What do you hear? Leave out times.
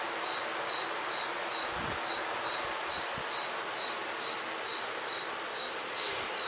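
Cricket chirping.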